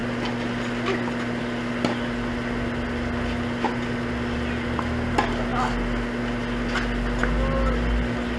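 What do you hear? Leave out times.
Tennis balls struck by rackets during a doubles rally: a few sharp, separate pops.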